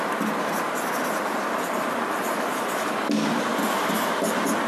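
Marker pen writing on a whiteboard, with a short louder sound a little over three seconds in.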